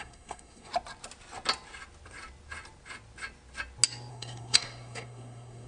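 Light metallic clicks, taps and scraping of a brake caliper and its bolts being handled and started by hand on a 2012 Hyundai Sonata's front brake, with two sharper clicks a little past the middle. A low steady hum comes in partway through.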